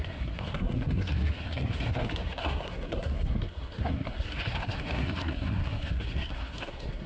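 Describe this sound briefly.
Mountain bike being ridden along a dirt trail: wind buffeting the microphone in surging gusts, tyres running over dirt, and irregular rattles and knocks from the bike.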